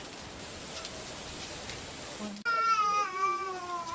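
Steady background hiss, then about two-thirds of the way in a single long, drawn-out call begins suddenly and falls slowly in pitch.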